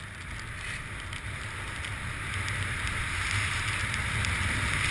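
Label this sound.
skis on snow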